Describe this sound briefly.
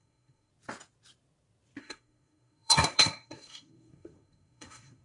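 Chef's knife cutting tomatoes on a wooden cutting board.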